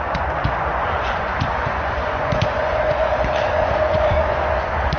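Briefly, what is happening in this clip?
Footballs being kicked on a grass pitch, short thuds at irregular intervals, under indistinct shouts and chatter of players and coaches.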